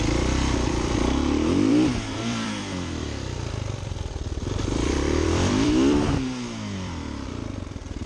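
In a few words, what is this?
motorcycle engine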